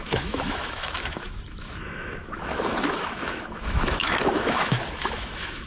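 Someone wading through shallow water and thick mud, water sloshing and splashing around the legs, with a few sharp knocks, once about half a second in and twice near the end.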